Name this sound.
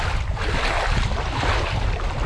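kayak paddle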